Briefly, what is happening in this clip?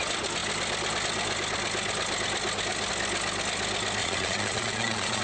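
Truck engine running steadily under a constant hiss.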